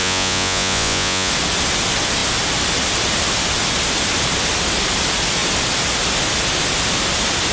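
Steady, even hiss like static, brightest in the high end, with no other sound standing out and no change in level.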